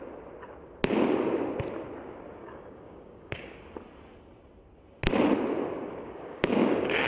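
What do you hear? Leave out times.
A 36-shot, 1-inch consumer firework cake (Pirodizainer 'Pesn dushi' PD7072) firing.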